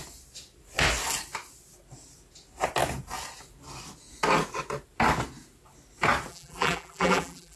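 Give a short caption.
Kitchen knife chopping a green bell pepper on a plastic cutting board: a slow, uneven series of sharp knife strikes against the board.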